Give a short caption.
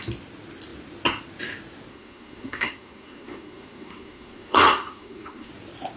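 Close-up biting and crunching on a lump of Seversky chalk.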